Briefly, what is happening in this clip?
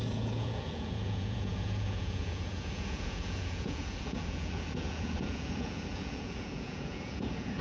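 Diesel locomotive passing.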